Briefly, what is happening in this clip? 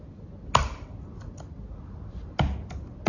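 Irregular sharp clicks and taps, about fifteen in all, coming in small clusters with pauses between, some with a dull low thump.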